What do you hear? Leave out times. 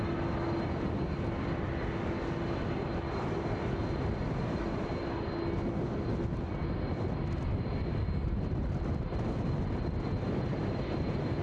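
Jet airliner engines running at idle: a steady loud rush with a constant droning tone and a thin high whine.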